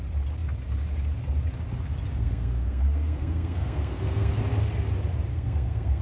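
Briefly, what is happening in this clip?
Car engine and road noise heard from inside the cabin while driving on a rough, narrow road: a steady low rumble.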